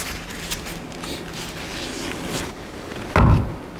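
A single heavy sledgehammer blow on a wooden block held against a cedar log, about three seconds in, after low shuffling and handling noise. The strike is meant to jar the log frame so the cornice settles down onto its loosened jack.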